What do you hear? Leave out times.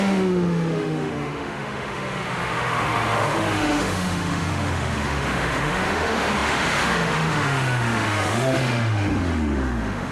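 Several cars driving past one after another, their engines revving, the notes rising and falling and overlapping.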